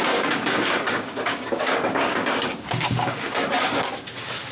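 Irregular clattering and knocking of a nesting-box tray being handled and fitted into a galvanized metal nesting box.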